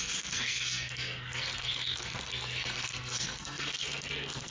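Slime being squeezed by hand out of a plastic Ziploc bag: the bag crinkling and the slime squelching, with many small irregular clicks and crackles.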